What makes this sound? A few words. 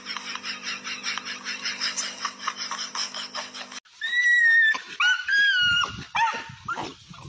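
dog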